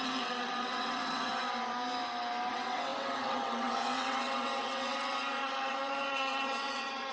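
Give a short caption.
Racing snowmobiles skimming across open water at full throttle, their two-stroke engines held at high revs. A steady, high engine drone from more than one machine, its pitch wavering slightly as they run.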